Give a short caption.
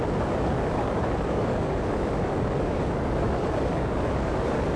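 Motorcycle riding at a steady speed up a climbing road: engine running under load with wind rushing over the onboard microphone, a loud, even noise with no gear changes or breaks.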